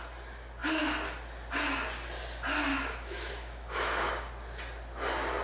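A woman breathing hard from exertion on a stationary exercise bike, with forceful exhalations about once a second. The first few carry a short voiced grunt.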